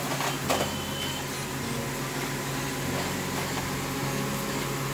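Steady low mechanical hum, with a light knock under a second in.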